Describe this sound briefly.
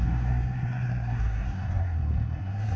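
Open two-seater car's engine driving up a grassy trials hill, heard close from the scuttle.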